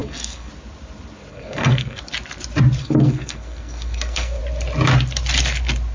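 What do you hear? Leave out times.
A rolling pin knocking and rolling over a log of filled puff pastry on baking paper, with the paper rustling and crinkling under the hands.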